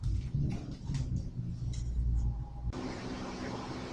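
Low bumps and rustling, then an abrupt edit about three seconds in to steady room hiss with a faint hum.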